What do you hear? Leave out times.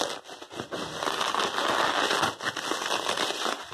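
Bubble wrap crinkling and crackling as it is slit with a utility knife and pulled apart by hand.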